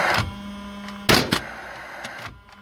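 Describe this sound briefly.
Hitachi NR90GC2 gas framing nailer being test-fired into timber after a repair. Its fan whirs with a low hum.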